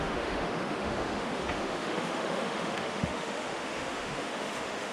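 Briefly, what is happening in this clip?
Steady rushing of river water over rapids, an even hiss.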